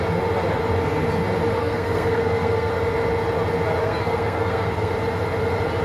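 Sightseeing boat's engine running steadily, an even drone with a constant hum, heard from inside the passenger cabin.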